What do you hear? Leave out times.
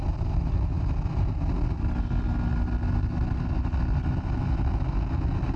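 Moto Morini X-Cape 650's parallel-twin engine running steadily while the motorcycle is ridden at speed, under a heavy rush of wind on the microphone.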